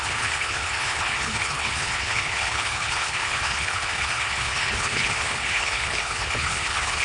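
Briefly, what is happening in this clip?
Wooden spoon stirring green mussels and shrimp in a cast iron pan, the shells clattering over the sizzle of butter and garlic.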